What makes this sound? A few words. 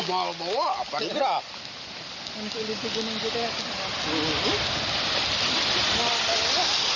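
stream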